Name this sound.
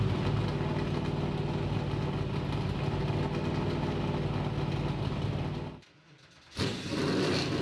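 race car engine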